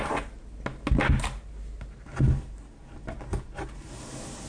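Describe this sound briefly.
Handling noises as a mechanical keyboard and a tablet in a case are plugged in, moved and set down on a wooden desk.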